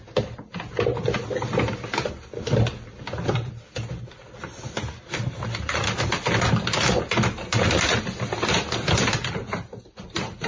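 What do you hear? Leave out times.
Basset hound rummaging with its nose in a bag on a low shelf.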